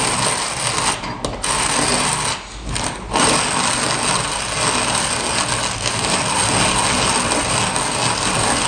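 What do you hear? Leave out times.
Vintage Leinbrock's Ideal hand-cranked conical burr coffee grinder grinding coffee beans on its finest setting: a steady, continuous grinding as the crank turns.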